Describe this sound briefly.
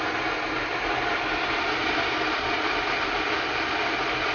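Three burners of a brass pressure stove burning at full flame with a loud, steady hiss, heating a large pot of water that comes to a rolling boil.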